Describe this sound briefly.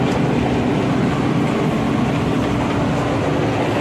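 Mining dump truck's diesel engine running steadily, heard from inside the cab, with a constant rumble and rattling of the cab and body over a rough haul road. The engine's pitch shifts a few times as it changes speed.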